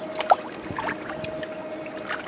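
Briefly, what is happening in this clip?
Steady faint hum of a small electric motor aboard a fishing kayak, with many scattered sharp clicks and knocks of gear being handled.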